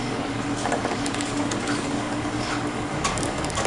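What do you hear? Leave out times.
City bus running slowly, heard from inside the cabin: a steady low engine and drivetrain hum with a few light rattles and clicks from the bus's fittings.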